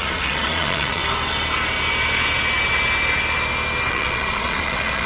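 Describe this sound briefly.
Jet aircraft engines running on an airport ramp: a steady rush with a high turbine whine, over a low steady engine hum.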